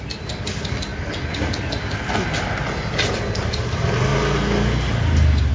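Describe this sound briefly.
A motor vehicle passing by.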